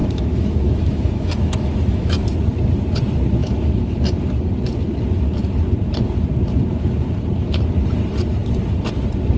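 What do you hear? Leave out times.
Steady low rumble in a car cabin, with faint scattered clicks of chewing as seaweed salad is eaten.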